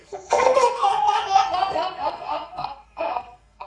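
Baby laughing in a long run of belly-laugh pulses lasting about two and a half seconds, then one short burst of laughter near the end.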